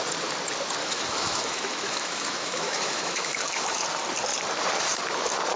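Steady rain falling on the water around a boat, with scattered ticks of drops and a few sharper clicks and knocks near the end.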